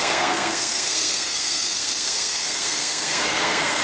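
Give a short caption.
DF11 diesel locomotive and 25Z passenger coaches running through the station: a loud, steady rolling rumble and rattle of wheels on the track.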